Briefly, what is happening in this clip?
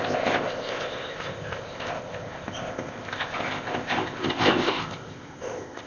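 Mahindra diesel tractor pulling a loaded trailer trolley over rough dirt: engine running and trolley rattling, with louder bursts as it moves off.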